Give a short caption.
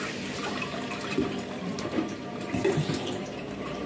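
Tap water running into a metal pressure-cooker pot holding pieces of cow's feet, filling it for cooking, with a few light knocks scattered through.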